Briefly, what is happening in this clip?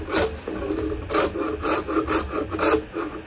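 Drawknife peeling bark off a log in repeated short pulled strokes, the blade rasping and scraping along the wood, with brief pauses between runs of strokes.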